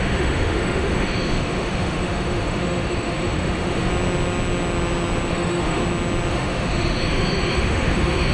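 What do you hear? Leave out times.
Propeller aircraft in flight, heard from a camera mounted on it: a steady engine drone with many even overtones that dips in pitch a few times, over wind rush on the microphone.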